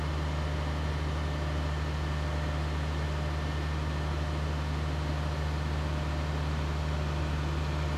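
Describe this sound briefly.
A heavy engine idling steadily with a constant low drone.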